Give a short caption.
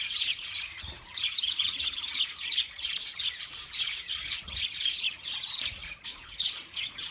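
A flock of budgerigars chattering and chirping together in a dense, continuous warble of high calls.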